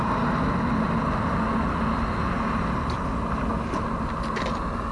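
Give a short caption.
A car driving past and away down the road.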